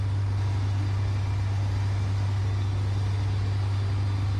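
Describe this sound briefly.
Wood-Mizer LT40 portable band sawmill running steadily at a loud, even drone as its band blade saws a board off a pine log.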